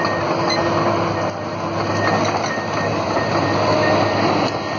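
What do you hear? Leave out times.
Diesel engines and hydraulics of tracked excavator-based forestry harvesters (Komatsu PC200F carriers) running steadily at work, with scattered clicks and knocks and a thin steady high whine over the machine noise.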